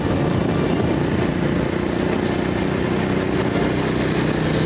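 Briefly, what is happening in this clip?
Motorcycle engine running steadily as the bike is ridden along at an even speed.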